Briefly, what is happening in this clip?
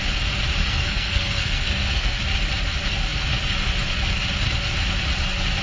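Motorcycle engine running steadily at cruising speed, under a heavy, constant rush of wind on the microphone.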